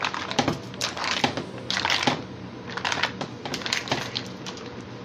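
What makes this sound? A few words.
mussel shells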